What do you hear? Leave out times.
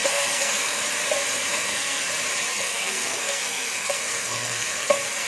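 Hot liquid in a pressure cooker pot hissing and bubbling steadily as soaked rice is tipped in, slowly dying down.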